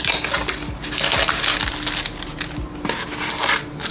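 A small cardboard accessories box being opened and the plastic bags of parts inside crinkling as they are handled and pulled out, in irregular rustles.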